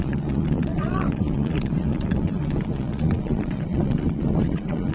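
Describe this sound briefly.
Bull's hooves clattering on a paved road as an ox-racing cart is driven along at speed, over a steady low drone.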